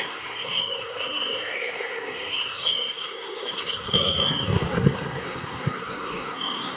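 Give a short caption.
Small birds chirping and singing in scattered bursts over a steady outdoor hiss.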